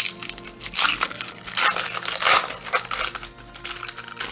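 Plastic wrapper of a 1994 Topps Stadium Club baseball card pack being torn open and crumpled by hand, in a few sharp bursts: about a second in, just under two seconds in, and about two and a half seconds in.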